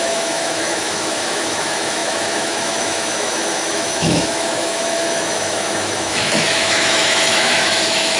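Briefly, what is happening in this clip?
Canister vacuum cleaner running, a steady suction hiss with a steady whine.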